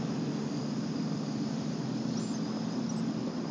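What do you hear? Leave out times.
RXT 255 personal watercraft's engine running steadily at low revs, around 1700 rpm, at slow cruising speed, with water rushing along the hull and a faint steady high whine above it.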